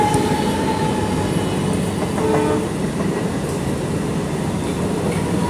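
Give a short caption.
Diesel locomotive hauling a container freight train, its engine running and wheels rumbling on the rails as it approaches.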